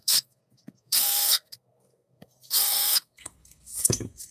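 Cordless drill with a twist bit run in three short bursts, each about half a second with a steady motor whine, boring holes into a wooden board. A few softer knocks follow near the end.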